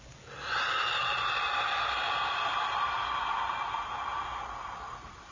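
A long, slow breath out through the nose that starts about half a second in and fades away over about five seconds.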